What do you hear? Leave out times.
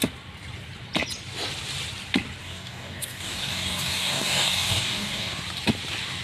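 A short-handled hand digging blade (a ramba) chopping and scraping dry soil around a guava tree's root ball, in irregular sharp strikes with soft scraping and crumbling soil between them.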